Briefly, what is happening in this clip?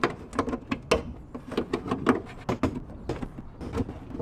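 A BMW M2's plastic trunk sill trim cover being wiggled out of the rubber seal channels that hold it: an irregular run of sharp plastic clicks and knocks.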